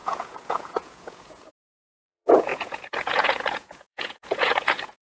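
Clear plastic zip bag of wiring harnesses crinkling and rustling as it is handled, in irregular faint bursts that are thickest in the second half. A few light clicks early on, as a small circuit-board adapter is set into the plastic tool case.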